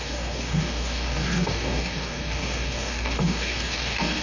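Mushrooms and melting cheese sizzling steadily in a frying pan over a gas flame turned up high, while a wooden spatula stirs them, knocking against the pan about four times.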